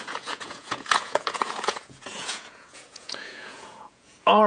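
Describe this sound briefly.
Clear plastic toy packaging crinkling and tearing in the hands as a small pony figure is worked free.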